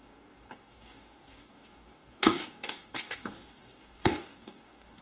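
Metal tongs scraping and clanking against a stainless steel stockpot as spaghetti and sauce are lifted out, with a few softer wet slops. Two sharp clanks about two seconds apart, near the middle, are the loudest.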